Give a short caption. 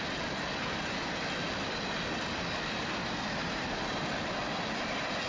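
Empty steel coal hopper cars of a freight train rolling past, a steady rush of wheels on rail.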